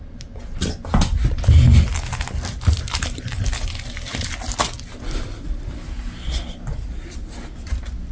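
A Jindo dog biting and mouthing a plush eggplant toy held in a hand: an irregular run of rustles, crunches and clicks, loudest about one and a half seconds in.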